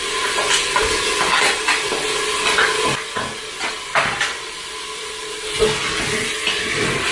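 Lardons and chicken pieces sizzling as they brown in the pot of a Cookeo electric multicooker, with a wooden spoon stirring them and knocking irregularly against the pot.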